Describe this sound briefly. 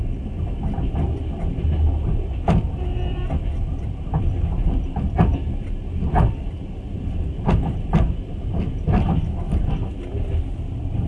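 Passenger train running, with a steady low rumble.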